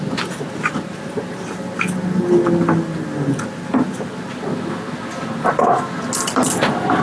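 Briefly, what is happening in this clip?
Light clicks and knocks of a carbide-tipped circular saw blade being handled and set in place on a plywood sharpening jig.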